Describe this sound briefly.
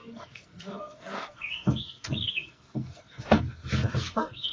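Whiteboard being wiped clean by hand: quiet, irregular rubbing strokes across the board, with short high squeaks scattered among them.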